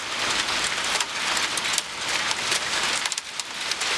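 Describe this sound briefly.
Hail and heavy rain pelting pavement and a stone window ledge: a loud, dense hiss of countless small impacts.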